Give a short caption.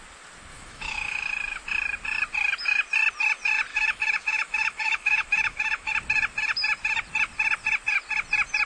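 African jacana calling.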